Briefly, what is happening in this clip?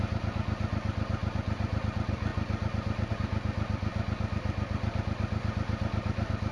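1992 Honda XRV750 Africa Twin's liquid-cooled V-twin engine idling with an even, unchanging beat.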